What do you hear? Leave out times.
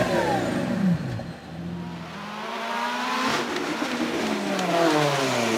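Three engine recordings in turn. First a race car accelerates hard through the gears.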